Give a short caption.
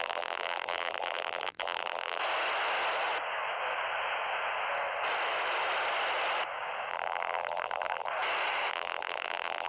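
Handheld FM transceiver's speaker hissing loudly with the noisy satellite downlink.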